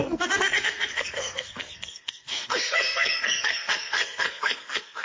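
High-pitched, rapid cackling laughter in two long runs, the second starting about halfway through.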